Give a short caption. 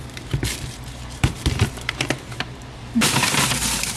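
Plastic food containers and a packaged bag being handled in a freezer: a scatter of sharp clicks and knocks.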